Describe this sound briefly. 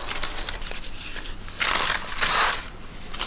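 Fresh vayana leaves rustling and snapping as they are plucked by hand from a leafy branch and stacked together: a run of irregular crisp crackles.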